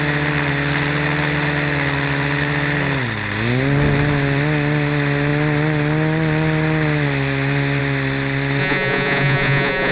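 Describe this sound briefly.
Blade mQX micro quadcopter's four brushed motors and propellers buzzing in flight, heard close from the camera on its frame.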